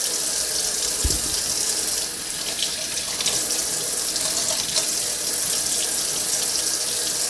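Kitchen faucet running steadily into a stainless steel sink, with a brief low knock about a second in.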